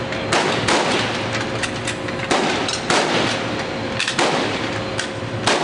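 Single rifle shots from several shooters on an M4/M16-family firing line, about seven cracks at uneven intervals, each with a brief tail. A faint steady hum runs underneath.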